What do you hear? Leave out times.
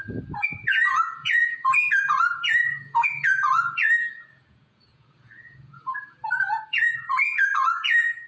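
Straw-headed bulbul (cucak rowo) singing: three bursts of quick, loud whistled notes that each drop in pitch.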